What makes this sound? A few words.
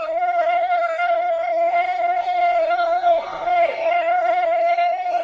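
siren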